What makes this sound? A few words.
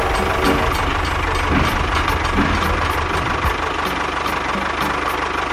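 rooster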